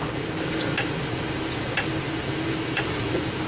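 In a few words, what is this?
strobe light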